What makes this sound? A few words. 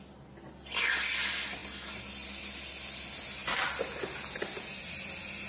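float valve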